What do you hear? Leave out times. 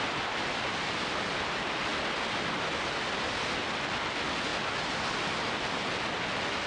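Steady rush of wind over the microphone of a camera mounted on a tandem hang glider in flight, the airflow from the glider's forward speed.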